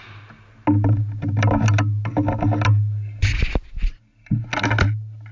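Clicking and rustling handling noise from a shotgun being carried, picked up through a camera mounted on the gun, coming in several bursts with a sharper knock about three and a half seconds in.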